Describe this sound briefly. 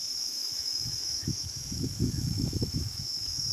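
A steady high-pitched chorus of insects buzzing, with low, irregular bumps and rustling close to the microphone.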